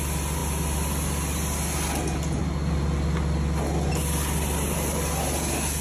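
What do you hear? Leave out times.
Carpet extraction wand in hot-water ('steam') cleaning, drawing suction across the carpet as it is pushed in strokes: a steady low machine drone under a loud rushing hiss.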